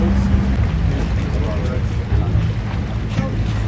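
A boat's engine running with a steady low hum that shifts lower about a second in, with wind on the microphone.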